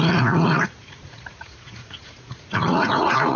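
A cat growling low and steadily. It stops about half a second in and starts again near two and a half seconds in.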